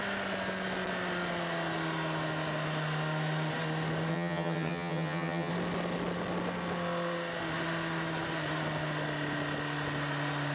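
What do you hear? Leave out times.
Suzuki GSX-R sport bike engine heard from a camera behind the windscreen, with steady wind rush over the fairing.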